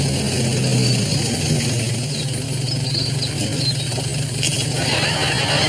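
A black cab's engine idling steadily at the kerb, with a single sharp click about three-quarters of the way through.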